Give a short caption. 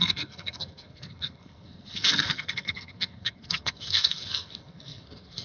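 Monkeys: four short, high-pitched bursts of sound among many quick clicks and scratches.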